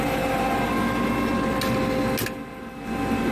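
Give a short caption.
International 3588 2+2 tractor's six-cylinder turbo-diesel engine running steadily under load while pulling a disk, heard from inside the cab.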